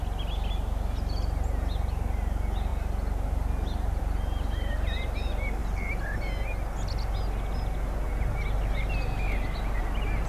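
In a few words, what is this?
tiltrotor aircraft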